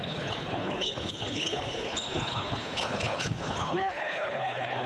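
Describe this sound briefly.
Sneakers squeaking and feet pounding on a hardwood gym floor during fast indoor play, with players' shouts echoing around the large hall.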